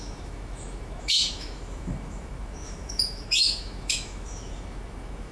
dans le jardin pres dune volliére
Le Pradet, France